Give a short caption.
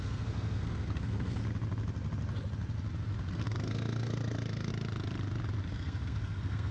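Quad bike (ATV) engine being ridden hard off-road, its note rising and falling again and again as the throttle is opened and closed.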